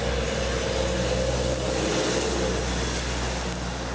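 A motor vehicle going by: a steady engine and road noise that swells to its loudest about halfway through and then fades.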